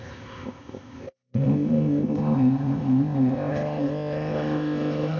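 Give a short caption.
Drift cars' engines: one car's engine note drops in pitch and fades as it pulls away.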